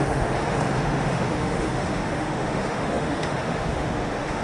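Steady rushing of a fast, muddy river flowing past a bamboo raft, with a few faint splashes.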